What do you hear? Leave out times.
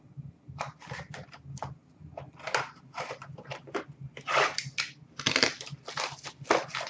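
Small cardboard trading-card box being torn open by hand and its contents handled.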